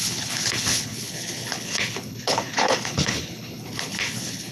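Kitchen knife dicing tomatoes on a plate: about ten short, irregular taps of the blade striking the plate.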